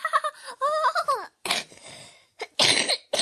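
A young girl making wordless vocal noises: two drawn-out, wavering high 'aah' sounds, then two rough coughs and a short falling cry.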